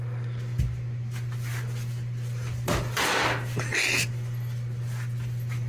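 Gloved punches and scuffling of two people boxing, with a loud cluster of knocks and rustles about three seconds in, over a steady low hum.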